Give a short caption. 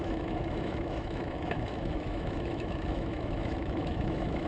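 Steady low rumble of road and wind noise picked up by a camera mounted on a road bike as it rides up a climb, with a faint steady hum over it.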